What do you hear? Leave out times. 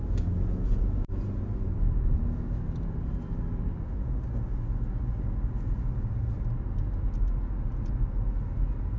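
Steady low rumble of the car's engine and tyres inside the cabin.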